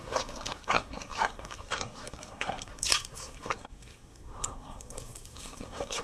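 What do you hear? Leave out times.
Eating saucy instant noodles: slurping strands into the mouth and chewing, with many irregular wet, smacking clicks.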